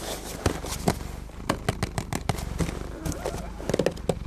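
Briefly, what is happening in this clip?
Close-miked handling of a small cardboard box and small objects: crinkling and rustling of card and paper, broken by many sharp clicks and taps.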